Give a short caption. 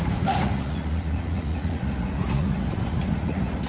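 4x4 vehicle's engine running at low speed while crawling over a rocky dirt trail, with scattered clicks, knocks and rattles from the rough ground and the body.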